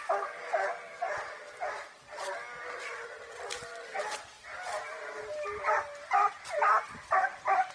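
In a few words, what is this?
dog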